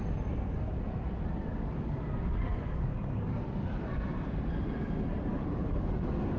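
Busy pedestrian walkway ambience: a steady low rumble with indistinct voices of people passing by.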